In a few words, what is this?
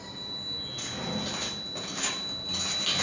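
kitchen utensils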